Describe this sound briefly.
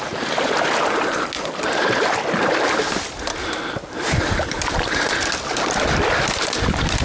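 Someone wading through a marsh and pushing through dry reeds and brush: water sloshing around the legs and dry stems rustling and swishing against the body.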